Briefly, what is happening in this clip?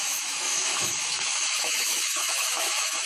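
Onions frying in hot oil in a kadai, a steady sizzle.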